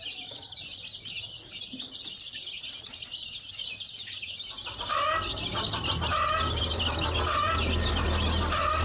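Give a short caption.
A large flock of young chicks peeping constantly, many high chirps overlapping.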